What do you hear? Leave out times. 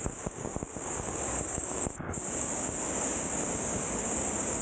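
Waterfall pouring into a plunge pool close to the microphone: a steady rush of falling water.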